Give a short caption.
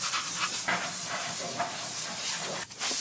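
Pneumatic air tool running on a compressed-air hose, its air exhaust hissing loudly as it works the utility bed's fasteners loose.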